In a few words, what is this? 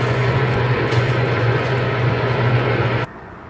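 kitchen appliance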